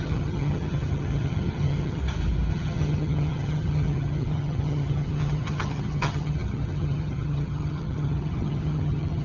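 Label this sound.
road traffic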